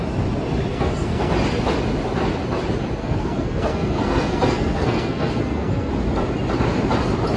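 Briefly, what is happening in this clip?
New York City subway train running through the station, its steel wheels rumbling and clacking over the rail joints.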